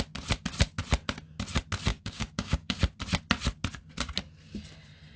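A deck of tarot cards shuffled by hand: a quick run of crisp card slaps, about six a second, that stops about four seconds in.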